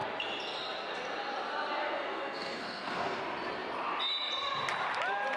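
Indoor basketball game sound: players' voices and a ball bouncing on a hardwood court, echoing in a large hall. Short high-pitched squeaks come near the end.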